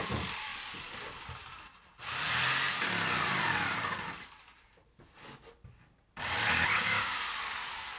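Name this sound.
circular saw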